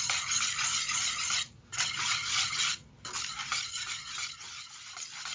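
Serabi batter being stirred in a mixing bowl, with a utensil scraping and swishing steadily against the bowl to work out the lumps. The stirring breaks off briefly twice and grows a little quieter towards the end.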